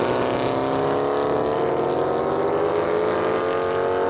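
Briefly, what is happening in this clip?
Mercedes C63 AMG 507's 6.2-litre V8 through its AlphaMale valved exhaust, accelerating flat out from a drag-race launch. The pitch climbs and drops back at several upshifts, growing fainter as the car pulls away down the strip.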